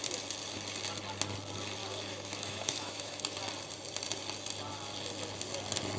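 Electric arc welding on the steel of a mini tractor's cage wheel: a steady crackling sizzle with sharp pops, over the low hum of a transformer arc welder.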